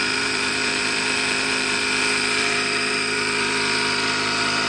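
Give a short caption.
Parkside 20V cordless compressor/tyre inflator running steadily, pumping a tyre up toward its preset 2.5 bar.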